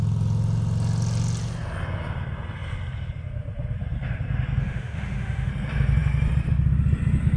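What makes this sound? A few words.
motorcycle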